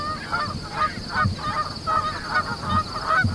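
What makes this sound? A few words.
goose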